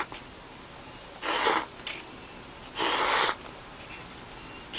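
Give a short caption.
A person slurping instant ramen noodles off chopsticks: five separate hissing slurps.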